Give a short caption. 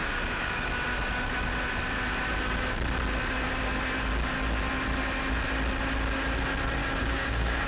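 Twin 100cc two-stroke engines of an enduro laydown kart running at high revs down a straight, holding a steady pitch, heard onboard under a heavy rush of wind noise.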